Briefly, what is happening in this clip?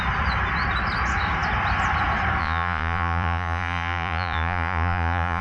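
Steady rumble of distant road traffic, with a few faint bird chirps now and then.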